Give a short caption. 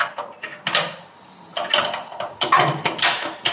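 Plastic plug-in circuit breakers being handled and pressed into a steel panel box: a run of sharp clicks and knocks in several clusters, with brief quiet gaps between them.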